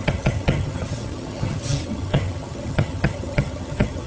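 Stylus tip tapping on a tablet's glass screen while handwriting: about ten faint, irregular clicks, the loudest about halfway through.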